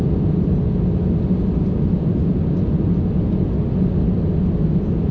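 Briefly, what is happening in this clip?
Airbus A320 cabin noise on approach with the flaps down, heard from a window seat over the wing: a loud, steady roar of engines and airflow.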